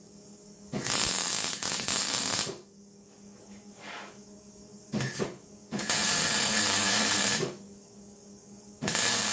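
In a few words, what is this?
welder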